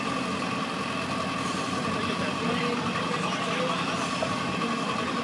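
Steady mechanical hum with a constant high whine, under faint indistinct voices.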